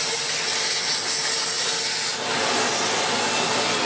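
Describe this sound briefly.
A vacuum cleaner running with its hose pushed into a Dyson's cyclone assembly, sucking debris out of it; the rush of air changes as the nozzle is moved.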